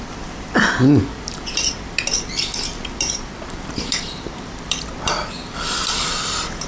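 Spoon and dishes clinking now and then during a meal, with a short vocal sound, a hum or exclamation, about half a second in.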